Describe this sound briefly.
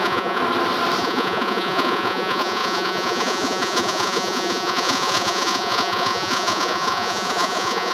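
Ride noise inside a moving Mascarello Gran Via city bus on a Volksbus 17-230 OD chassis. The engine drones and whines steadily over a hiss from the tyres on the wet road.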